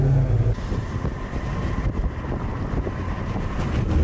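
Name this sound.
car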